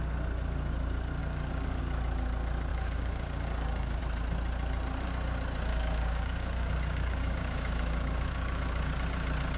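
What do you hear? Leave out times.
Bobcat skid-steer loader's engine running steadily as it moves a load of lumber on its pallet forks.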